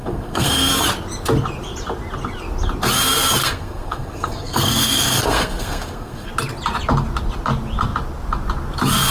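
Cordless drill-driver removing screws from the eMac's chassis in four short runs of under a second each, the motor whine rising as it spins up each time. Light clicks between the runs.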